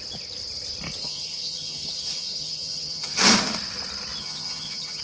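Insects chirring steadily, a high, even buzz, with one short loud noise about three and a half seconds in.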